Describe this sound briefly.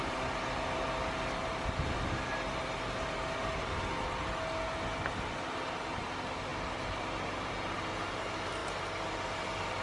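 Truck-mounted hydraulic crane on a flatbed delivery lorry lifting a bulk bag, with the lorry's engine running to power the crane: a steady mechanical drone whose tone shifts slightly in pitch a few times as the crane works.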